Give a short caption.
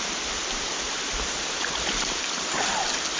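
Small creek water running over rocks, a steady rush.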